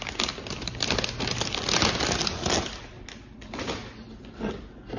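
Metallic anti-static bag crinkling and crackling as a motherboard is slid out of it and handled. The rustling is dense for about three seconds, then thins to a few short crinkles.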